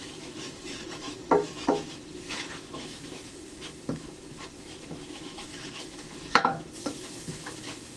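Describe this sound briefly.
Wooden spoon stirring and scraping a butter-and-flour roux in a stainless steel pot over a steady low sizzle, with a few sharper knocks of the spoon against the pan.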